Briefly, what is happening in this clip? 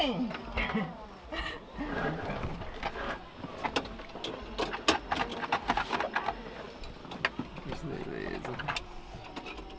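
People talking in a small helicopter cabin, with many scattered sharp clicks and knocks from seatbelts and cabin fittings as passengers settle in.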